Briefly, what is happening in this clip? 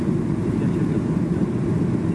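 Passenger airliner's engines and airflow making a steady low rumble that holds an even level throughout.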